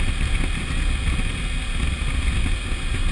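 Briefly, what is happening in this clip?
Suzuki V-Strom DL1000 V-twin motorcycle running steadily at road speed, heavily mixed with low wind rumble on the bike-mounted camera's microphone.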